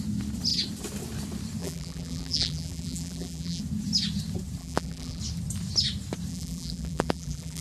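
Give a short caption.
Birds in a bamboo grove calling over and over.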